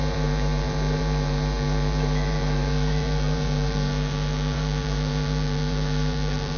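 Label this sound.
mains hum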